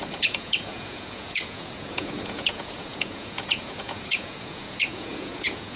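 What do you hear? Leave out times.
Newly hatched bird peeping as it breaks out of its egg.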